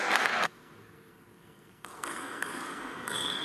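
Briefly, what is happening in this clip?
Table tennis ball clicking off bats and table in a rally, in a large hall.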